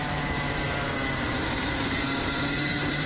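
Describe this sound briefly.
2008 Rotax 125 cc single-cylinder two-stroke kart engine running hard on track, its pitch climbing and dropping again and again as the kart accelerates and slows.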